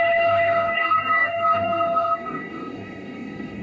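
A singing bowl ringing after being struck: several clear steady tones sound together and fade away about two and a half seconds in.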